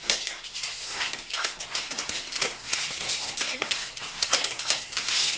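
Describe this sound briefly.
Two pugs and a fox terrier play-fighting: dog vocal noises mixed with many quick, irregular clicks and scuffles of claws and paws on a wooden floor.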